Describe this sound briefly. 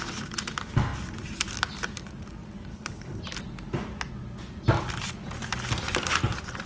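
Paper crinkling and rustling in irregular bursts as a sheet of printed wrapping paper is folded around a book, with a few soft thumps as it is pressed flat against a cutting mat.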